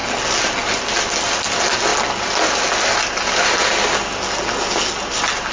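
Soft, irregular rustling and crinkling of a padded paper mailing envelope and its wrapping as a wrapped package is pulled out of it, with scattered small crackles.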